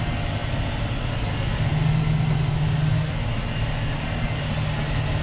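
Tractor engine running steadily under load while pulling a plough, heard from inside the cab as a low, even drone. The drone grows a little stronger about one and a half seconds in.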